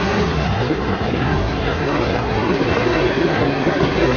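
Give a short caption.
Freight cars rolling past at speed: a steady rumble of steel wheels on rail with clickety-clack over the rail joints, and a steady hum held throughout.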